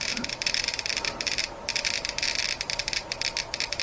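CD V-700 civil defense Geiger counter clicking rapidly and irregularly through its add-on speaker. Each click is a detected radiation event.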